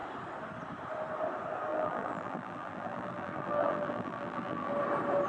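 Boeing 777 twin-jet flying overhead: a steady jet-engine rumble with a droning tone that slowly falls in pitch, swelling a little about three and a half seconds in.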